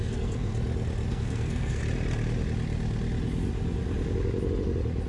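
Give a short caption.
Motorcycle engine running steadily while riding, at an even road speed.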